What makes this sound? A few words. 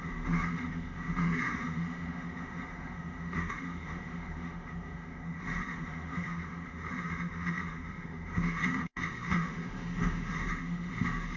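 motorboat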